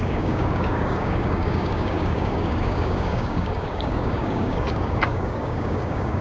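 Steady outdoor background noise: an even low rumble and hiss with a constant low hum underneath, and a faint short chirp about five seconds in.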